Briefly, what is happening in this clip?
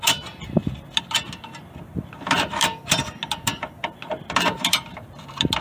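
The adjusting screw of a 2002 Dodge Neon's rear drum brake being turned, in irregular runs of rapid clicks with short pauses. The screw is being wound in to draw the brake shoes together and take tension off the return springs.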